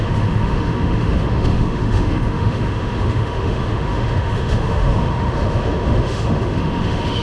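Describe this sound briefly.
Wind and road noise of a moving bicycle as picked up by its ride camera: a steady low rumble of wind on the microphone and tyres rolling on asphalt.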